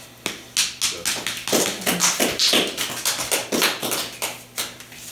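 Brief, scattered applause from a small audience: a few pairs of hands clapping in sharp, uneven claps, about four a second, dying away near the end.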